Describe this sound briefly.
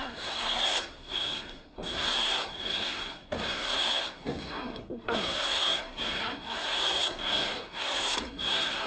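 Sharp hand plane shaving a plywood edge down flush with the chine, in quick repeated strokes, each with a high, ringing hiss.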